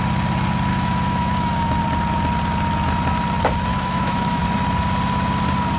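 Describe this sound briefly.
Wisconsin VH4D air-cooled four-cylinder gasoline engines running, heard in three separate clips.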